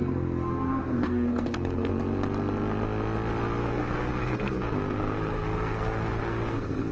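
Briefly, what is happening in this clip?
Motorcycle engines on the move: a Royal Enfield GT650 parallel twin and a Suzuki Hayabusa inline-four riding close together. The pitch climbs under throttle and drops at each gear change, several times over. The Hayabusa's engine is loud enough to drown out the GT650.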